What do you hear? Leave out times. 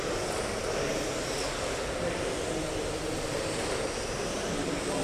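1/12-scale GT12 electric pan cars racing on a carpet track in a reverberant hall: a faint, wavering high whine of their brushless motors over a steady background hum, with a few sharp knocks at intervals.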